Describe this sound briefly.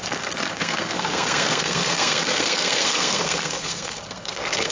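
A paper bag of Match Light charcoal briquettes crinkles as it is tipped out, and the briquettes clatter into the firebox of a homemade steel grill.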